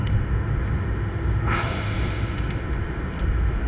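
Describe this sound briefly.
Light clicks and rustles of a hook being worked out of a large speckled trout's mouth in a rubber-mesh landing net.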